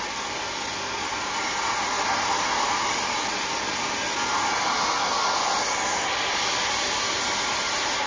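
A steady, high-pitched rushing hiss, with faint sweeps in it near the end.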